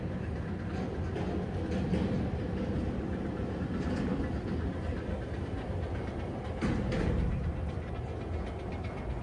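Loaded flatcars of a rail train carrying long welded rail rolling past: a steady rumble of wheels on track with clickety-clack clatter, and one sharp clank about six and a half seconds in.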